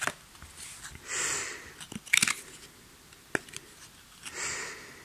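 Football trading cards being handled: a few sharp flicks of card stock and two soft swishes as cards slide against each other and the hand.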